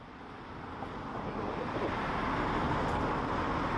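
A car driving past on the street. The noise of its tyres and engine grows steadily louder over about three seconds, then holds.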